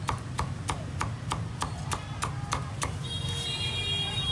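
Cleaver chopping crispy roast pork on a thick wooden chopping block, a quick, even run of sharp chops at about three a second that stops about three seconds in. A high steady horn sounds near the end, over a constant background rumble.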